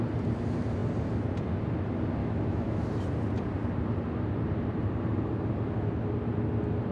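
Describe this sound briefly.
Steady low drone of a large container ship's engines as it passes, with a few steady humming tones over a rumbling background.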